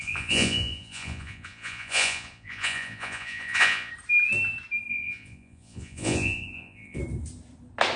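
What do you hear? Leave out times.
Someone whistling a tune in short notes, with sharp clicks and knocks from handling the metal door handles and hardware of a cabinet.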